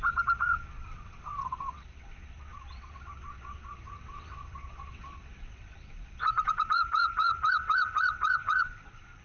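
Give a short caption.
Zebra dove (perkutut) singing.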